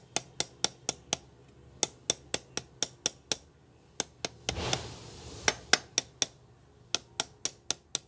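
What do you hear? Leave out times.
Small hammer tapping a freshly glued clutch lining all around onto the clutch plate of a sewing machine's clutch motor, seating it flat.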